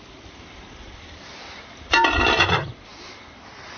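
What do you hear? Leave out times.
Cattle mooing.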